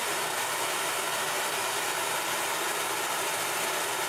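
Blowtorch flame burning with a steady hiss as it heats a stainless steel wire.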